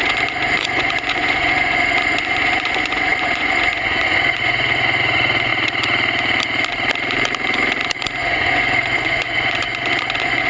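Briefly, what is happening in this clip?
BMW G650 Xchallenge's single-cylinder four-stroke engine running steadily as the motorcycle rides along a dirt trail.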